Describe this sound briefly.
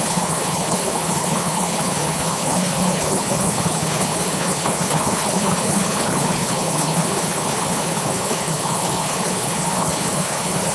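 Steady background hiss with a low hum, even throughout.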